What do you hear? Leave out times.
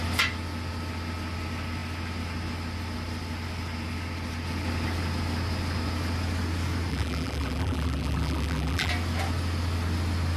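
Steady low hum of offset printing-press machinery and its fountain-solution unit running.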